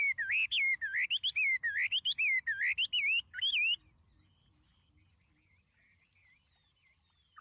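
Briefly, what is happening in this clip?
Chinese hwamei (Garrulax canorus) singing loudly.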